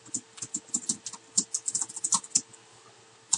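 Typing on a computer keyboard: a quick run of key clicks for about three seconds, a short pause, then a few more keystrokes near the end.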